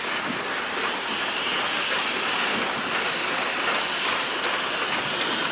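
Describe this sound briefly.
Train of passenger coaches rolling slowly past, wheels clicking over the rail joints and squealing now and then in a thin high tone, over a steady hiss.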